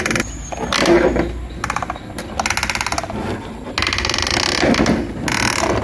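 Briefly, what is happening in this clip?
Hard plastic toy truck handled and pushed along a plastic tabletop: knocks of plastic parts, and runs of rapid clicking rattle from the toy's wheels and body.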